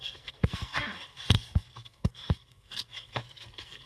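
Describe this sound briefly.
Pliers and hands working a plastic fridge panel loose: irregular clicks, knocks and rattles of plastic and metal.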